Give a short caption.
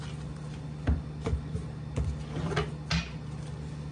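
A deck of tarot cards being squared and tapped against a wooden table: a few light knocks.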